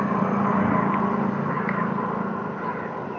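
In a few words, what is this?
rumble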